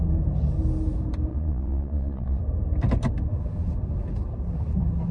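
Car driving, heard from inside the cabin: a steady low rumble of engine and road noise, with a short cluster of clicks about three seconds in.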